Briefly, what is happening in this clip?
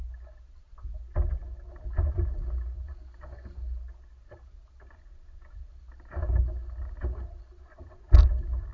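Wooden wa'apa outrigger sailing canoe under way: water rushing and slapping against the hull and outrigger floats over a surging low rumble, with several sharp knocks or slaps and a faint steady hum beneath.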